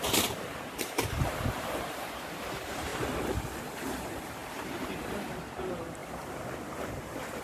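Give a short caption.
Wind buffeting the microphone over small waves washing on a rocky shore and its shallows.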